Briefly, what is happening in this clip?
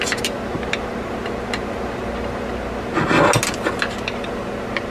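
Micro screwdriver ticking and scraping on the small screws that hold the slammer drag cover on a Penn Spinfisher V 6500 spool. There are a few faint ticks.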